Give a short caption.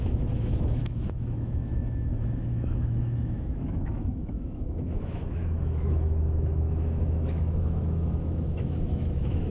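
Engine and road rumble heard from inside a moving passenger bus, the engine note shifting lower and higher a few times as the bus changes speed.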